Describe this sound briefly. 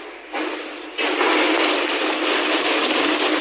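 Flour-and-egg-coated chicken deep-frying in hot sunflower oil.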